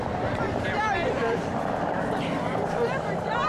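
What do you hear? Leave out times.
Motorboat engine running steadily under wind noise on the microphone, with faint voices in the background.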